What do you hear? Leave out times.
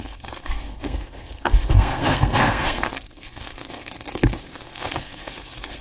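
Blocks of gym chalk crushed and crumbled between the fingers: dry, crunchy crackling and gritty rustling of breaking chalk and powder, in irregular bursts.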